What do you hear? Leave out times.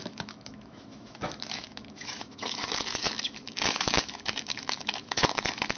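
Clear plastic wrapper on a pack of trading cards crinkling as it is pulled and torn open by hand, in dense irregular crackles.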